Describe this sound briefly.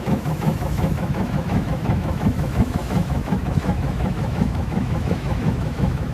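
Steamboat's engine running steadily with a rapid, even beat.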